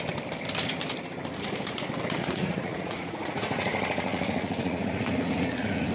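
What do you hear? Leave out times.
Knocking and scuffling inside a wooden pigeon box as a person reaches among the pigeons, with pigeon wings flapping.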